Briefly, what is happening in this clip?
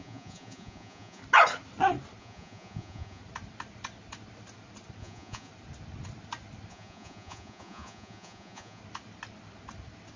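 Golden retriever puppy barking.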